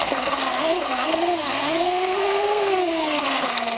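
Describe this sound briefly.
Nitro two-stroke glow engine (Force .21) of a 1/8-scale Ansmann Virus 3.0 buggy, heard from a camera mounted on the car. It revs up and down continuously as the car is driven, and falls briefly to idle pitch several times.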